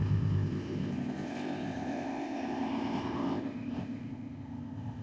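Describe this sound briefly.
Monster truck engine running loud and steady, easing off.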